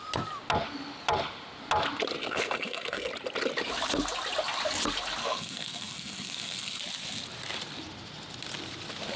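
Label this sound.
splashing water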